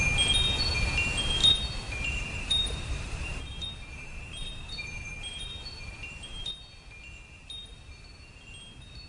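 Chimes tinkling: scattered high, bright ringing notes over a soft hiss, growing fainter in steps until faint by the end.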